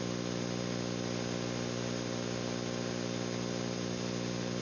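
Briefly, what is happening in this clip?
Steady low buzzing hum that never changes and has no other sound over it.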